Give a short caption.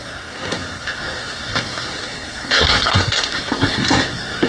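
Crunching and scraping of footsteps on a loose-rock mine floor.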